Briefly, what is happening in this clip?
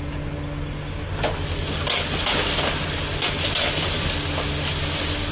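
A honeybee swarm being shaken off a tree branch into a cardboard box: a few sharp knocks with crackling rustle of the branch and leaves.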